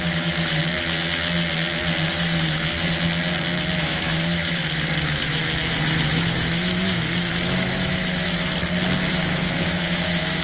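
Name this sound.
quadcopter drone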